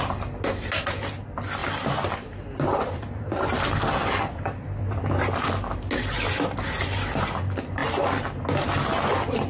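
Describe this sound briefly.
A metal spoon stirring a thick white sauce in a stainless steel pot, with irregular scrapes and knocks of the spoon against the pot's sides and bottom.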